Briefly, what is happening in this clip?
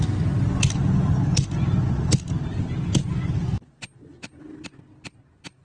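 Hand hammer striking a red-hot strip of bearing steel on an anvil, forging it flat.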